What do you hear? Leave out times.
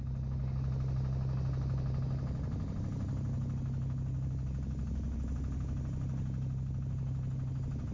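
Small boat's engine running steadily at low speed, a continuous low drone.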